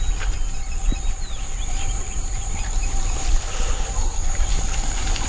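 Ragged low rumble, typical of wind buffeting the microphone, over a steady high-pitched drone of insects or crickets.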